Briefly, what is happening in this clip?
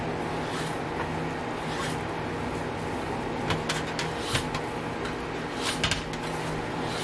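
Scattered sharp knocks and clicks of kitchen cookware being handled on a counter over a steady background hum.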